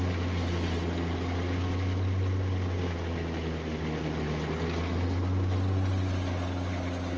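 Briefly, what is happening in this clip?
Tractor engine driving a belt-powered forage chopper that is chopping dry corn stalks. The engine runs steadily, and its pitch sags and recovers several times as bundles are fed in and load it down.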